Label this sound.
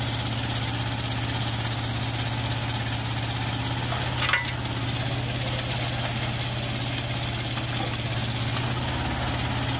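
excavator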